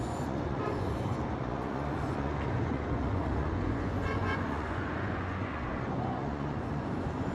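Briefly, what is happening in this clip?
Steady rumble of city street traffic, cars and engines passing below.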